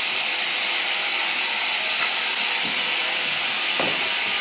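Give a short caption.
Horizontal band sawmill blade cutting lengthwise through a large squared log: a steady, high-pitched sawing hiss.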